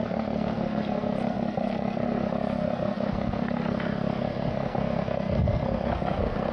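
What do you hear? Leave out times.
Paramotor engine and propeller running close by.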